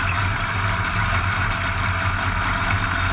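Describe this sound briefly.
Briggs & Stratton LO206 single-cylinder four-stroke kart engine running hard at race speed, heard close up from the kart itself.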